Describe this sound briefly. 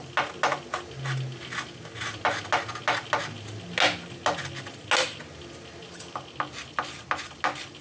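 A thick stick of coloured chalk pressed hard and stroked along the edge of a sheet of paper on a hard desk: irregular scratchy ticks and taps, with a few louder knocks.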